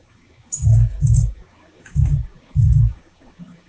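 Four short clicks from keys or buttons being pressed at a computer, each with a dull knock: two about a second in, then two more past the two-second mark.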